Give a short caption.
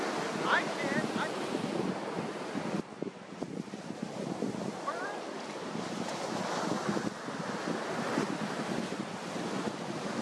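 Ocean surf breaking on a sandy beach, a steady wash that swells louder with each breaking wave. Wind is buffeting the microphone.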